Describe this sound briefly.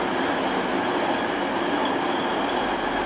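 DB class 612 diesel multiple unit running into the station along the platform.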